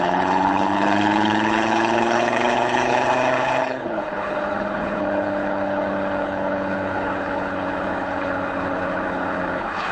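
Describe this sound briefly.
Audi TT RS's 2.5-litre turbocharged inline-five running through its stock sport exhaust with the valves open, heard at the tailpipes while driving. It cruises at a steady drone.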